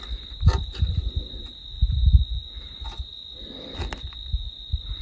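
Crickets trilling steadily on one high note, with low rustling and a few light knocks as elk shed antlers are picked up and handled.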